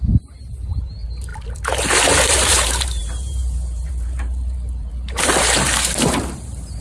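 A hooked largemouth bass thrashing at the surface beside the boat, in two bursts of splashing, each about a second long, a few seconds apart.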